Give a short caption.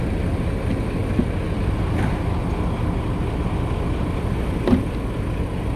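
Scania R tractor unit's diesel engine idling steadily.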